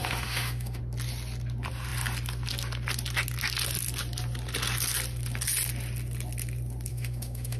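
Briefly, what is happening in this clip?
Crinkling and rustling of a diamond painting canvas and its clear plastic protective film as it is handled: a continuous run of small crackles with a few louder crinkles.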